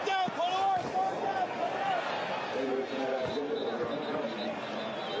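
Indistinct voices talking over a steady background hiss of crowd or outdoor noise.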